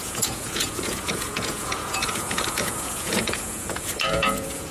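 Metal brake parts being handled: irregular clicks and knocks as a rear disc-brake caliper and its bracket are worked by hand, with one louder metallic clank about four seconds in that rings briefly.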